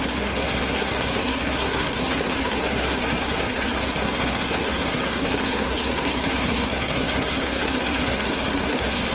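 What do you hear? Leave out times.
A 2019 Paccar MX-13 inline-six diesel engine idling steadily, running bare on an engine stand out of the truck.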